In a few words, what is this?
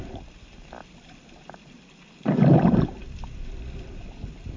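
water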